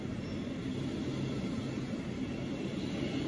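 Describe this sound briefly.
Loaded timber wagons of a freight train rolling past close at speed, a steady rumble and clatter of wheels on rail.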